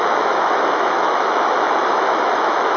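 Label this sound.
river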